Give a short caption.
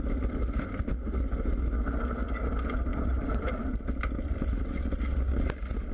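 Continuous rumble and wind buffeting from a camera mounted on a mountain bike's front fork as the front tyre rolls over a dirt and leaf-covered forest trail, with frequent small clicks and knocks from the bike and the ground.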